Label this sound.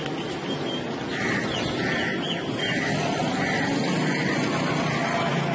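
ambient noise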